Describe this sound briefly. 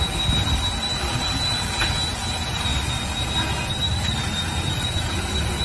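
Large wood chipper running steadily: a thin, slightly wavering high whine over a low engine rumble.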